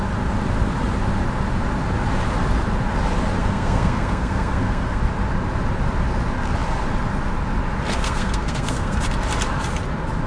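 Steady low rumble of engine and road noise inside a moving car's cabin, with a quick run of sharp clicks about seven and a half seconds in.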